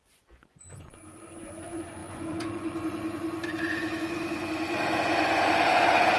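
A wood lathe starts and spins up, its motor hum rising in pitch. A parting tool then cuts a groove in the neck of the spinning stone pine vase, the cutting noise growing louder toward the end.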